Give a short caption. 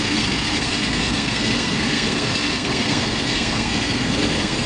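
Steady, even mechanical drone of airport apron machinery around a parked Airbus A319 at the gate, with no distinct events.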